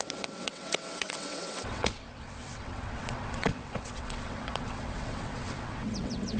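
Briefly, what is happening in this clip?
A hand hoe chopping into root-bound, rocky dirt. It makes a series of sharp strikes.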